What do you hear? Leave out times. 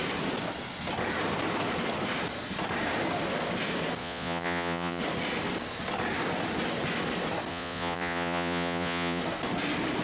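Production-line machinery in a red ginseng extract factory running loud and steady, a continuous hiss with a clattering rattle that keeps dipping and returning.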